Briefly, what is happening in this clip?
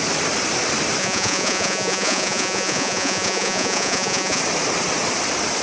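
Sogi Falls running at heavy flow.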